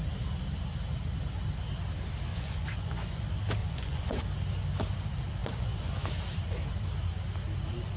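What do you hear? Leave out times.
Insects trilling steadily at a high pitch.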